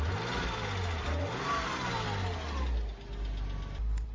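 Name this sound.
car engine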